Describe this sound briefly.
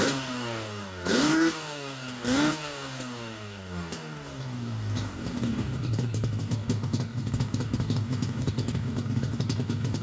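Yamaha Banshee 350's twin-cylinder two-stroke engine idling and revved in about nine sharp throttle blips, each falling quickly back to idle.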